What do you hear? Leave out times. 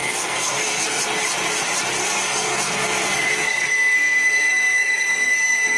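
CNC wood lathe cutting a spinning wooden spindle: a steady machine whine mixed with the hiss of the cutter shaving wood.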